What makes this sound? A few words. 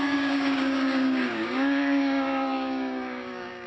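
motorcycle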